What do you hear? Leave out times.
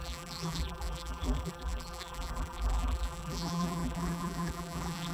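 Many short, high chirps from birds, scattered through, over a steady low background rumble.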